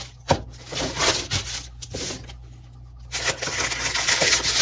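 Parchment paper rustling as it is pressed into a metal cake ring, with one sharp knock a little under half a second in. It goes quieter, then the paper is cut with scissors near the end, giving louder crisp rustling and snipping.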